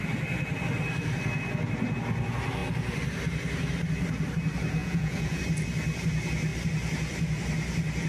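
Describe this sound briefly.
A ship's engine running steadily under way, a continuous low drone with a constant high whine above it.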